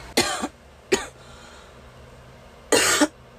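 A woman coughing: one cough about half a second in, a shorter one half a second later, and a longer, harsher one near the end. A sick person's cough, from an illness with body aches and a blocked throat that she suspects may be COVID.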